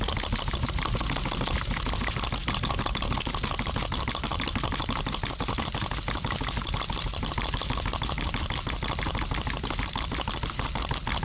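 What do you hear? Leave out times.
Small electric motor turning the drum of a miniature homemade concrete mixer loaded with wet mix, running steadily with a fast, even rattle.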